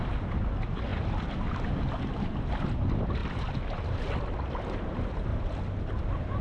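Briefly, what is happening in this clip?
Heavy wind noise on the microphone over shallow sea water lapping and splashing close by, with many short splashy crackles in a steady wash.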